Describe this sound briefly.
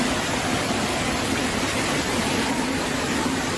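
Steady rush of water pouring and spraying from a water-park play structure and its fountains.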